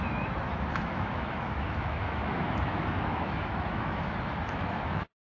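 Steady outdoor background rumble and hiss, cut off suddenly into silence near the end.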